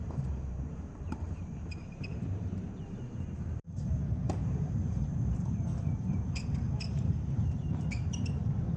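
Tennis ball struck by a racket and bouncing on a hard court: a few sharp hits, the strongest just after a serve, with short high squeaks near the end. Under it runs a steady low rumble and a thin, steady high tone.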